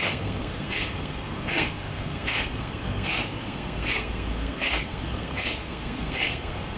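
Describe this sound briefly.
Kapalabhati pranayama breathing.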